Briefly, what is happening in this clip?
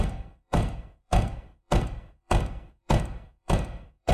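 Supercar door shutting with a solid thunk.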